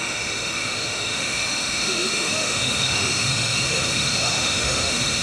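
Electric motors of a small combat robot whining at a steady high pitch, with a rush of mechanical noise underneath.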